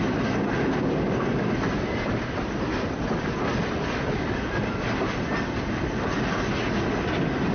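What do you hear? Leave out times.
Train running along the rails: a steady rumble with scattered faint wheel clicks.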